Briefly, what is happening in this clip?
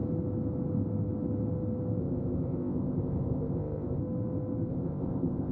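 Steady cabin roar inside an Airbus A320-271N during descent, from its Pratt & Whitney PW1100G geared turbofan engines and the airflow over the fuselage.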